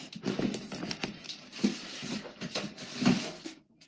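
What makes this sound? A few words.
handling noise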